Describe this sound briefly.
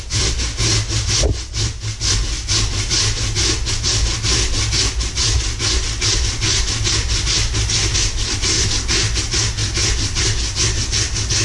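Peeled potato being grated on a metal box grater into a steel bowl.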